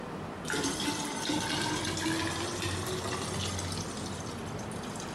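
Liquid pouring from an upturned plastic bottle into a tall glass measuring cylinder: a faint steady splash and trickle that starts about half a second in.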